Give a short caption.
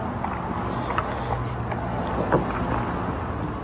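A pug eating from a ceramic bowl with its face pushed into it.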